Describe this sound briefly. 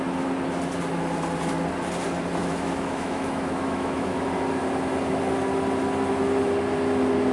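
Scania K230UB single-deck bus heard from inside the passenger saloon while under way: a steady engine drone with whining tones that slowly rise and fall as the bus changes speed.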